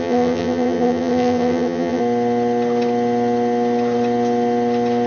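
Electric potter's wheel motor humming steadily at one pitch while it spins with a clay pot being thrown on it.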